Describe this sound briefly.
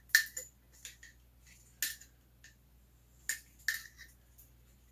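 Light metallic clicks and clinks, about a dozen at irregular intervals, from an AR-style rifle and its cleaning gear being handled during chamber cleaning.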